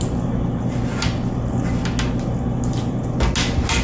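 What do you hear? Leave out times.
Hands rubbing yellow mustard over a whole raw chicken, with soft wet handling sounds and a scatter of sharp knocks and clicks as the bird and the squeeze bottle meet the wire rack and sheet pan.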